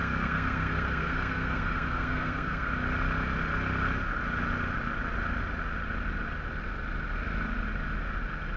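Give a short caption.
31 hp Mud Buddy mud motor running steadily, pushing an aluminium duck boat along a river.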